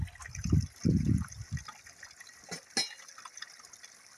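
Scuffing footsteps and bumps of someone clambering down a slippery, wet, moss-covered rock gully, with two short sharp knocks about three seconds in, over a faint trickle of water.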